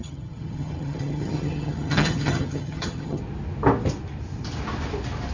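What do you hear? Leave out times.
Scrap steel cans clattering and knocking against one another and on metal as they are handled and loaded for weighing.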